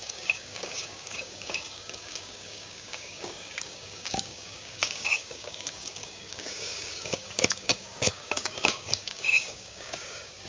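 A person chewing a mouthful of yellow rice close to a clip-on microphone: faint, irregular mouth smacks and clicks, thickest about seven and a half seconds in.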